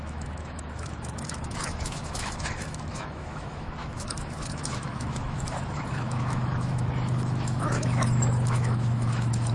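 Two dogs play-fighting on asphalt, their claws and paws scrabbling and clicking in many quick, irregular taps. A steady low hum comes in about halfway and grows louder toward the end.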